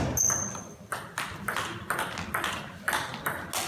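Table tennis rally: the ball clicking off bats and table in quick alternation, about three hits a second, the loudest hit at the very start. A brief high ring follows about half a second in.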